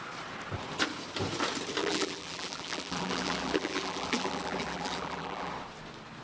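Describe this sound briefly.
A blade chopping into coconut shells, giving irregular sharp knocks and cracks.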